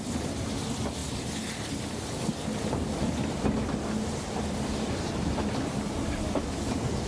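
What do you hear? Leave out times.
Narrow-gauge steam train running, heard from aboard: a steady rushing noise of the train and its steam hiss.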